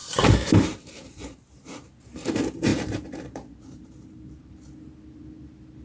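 A paperback coloring book being handled and closed against a wooden table: a loud thump with rustling under a second in, and a second, shorter spell of rustling and knocking about halfway through, after which only a faint steady hum remains.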